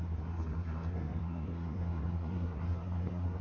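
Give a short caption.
Road noise of a moving pickup truck, heard from inside the cab: a steady low rumble of engine and tyres.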